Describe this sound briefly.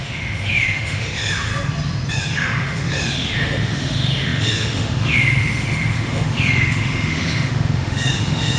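Birds calling over and over, each call a short downward-sweeping whistle, several of them overlapping at times, over a steady low outdoor background.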